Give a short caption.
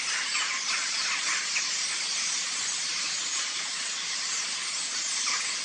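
A dense, steady din of thousands of common starlings calling together in their roost trees as they settle for the night.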